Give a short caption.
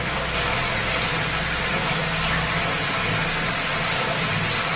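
Tap water gushing at full flow into a brimming tiled bathroom water tub, plunging into the surface and spilling over the rim: a steady rushing and splashing.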